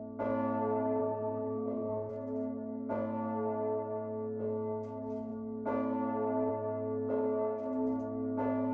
Vieux-Lille, Lille, France - Lille bell
The Lille cathedral big bell. I ring it manually, making contacts in the electrical table, as the system is completely defective. Two monthes after, the second bell lost its clapper. Quite a dangerous place to record... This recording was made during the writing of a book about the Lille cathedral.